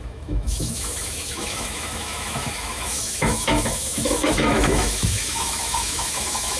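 Kitchen tap turned on about half a second in and running steadily into the sink, with a few loud knocks and clatters in the middle as something is handled under the water.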